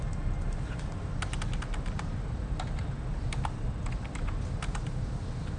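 Irregular light clicks and taps at a desk, a quick run of several about one and a half seconds in and single ones after, over a low steady hum.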